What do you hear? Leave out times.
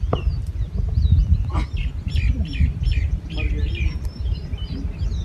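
Many small birds chirping in quick, short, high calls, over a low steady rumble, with a few faint clicks.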